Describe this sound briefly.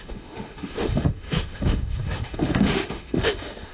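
A dog panting hard right at a camera that it carries in its mouth, with irregular breathy huffs mixed with knocks and rubbing as the camera jostles.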